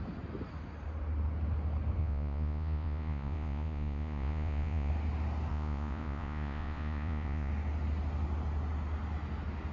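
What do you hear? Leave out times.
City road traffic: cars passing on a multi-lane street, their tyre and engine noise swelling and fading several times over a steady low rumble.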